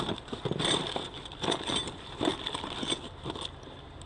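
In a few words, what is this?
metal parts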